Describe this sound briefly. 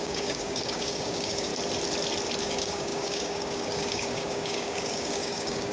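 Water running from a garden hose and splashing on a wet paved floor, under a steady hum.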